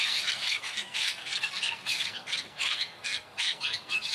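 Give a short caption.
A flock of monk parakeets (Quaker parakeets) keeps up a dense, nonstop chatter of harsh squawks, the colony's ordinary non-alarm calling.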